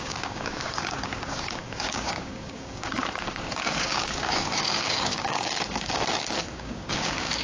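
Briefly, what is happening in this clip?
Clear plastic bags of Playmobil parts crinkling in bursts as they are handled, opened and emptied, with a couple of sharp knocks among them.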